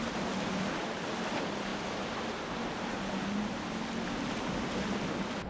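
A center-console boat's four outboard motors run at speed: a steady low engine drone under a loud hiss of spray and surf as the hull cuts through breaking inlet waves. The hiss drops away abruptly near the end.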